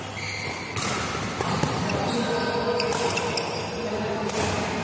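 Badminton doubles rally: several sharp racket strikes on the shuttlecock a second or so apart, with shoes squeaking and scuffing on the court floor.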